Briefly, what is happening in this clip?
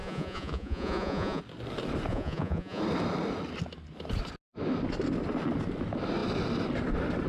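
Enduro motorcycle riding over rough dirt trail: an uneven, noisy rumble with frequent knocks and rattles from the ground and bike, rising and falling in loudness.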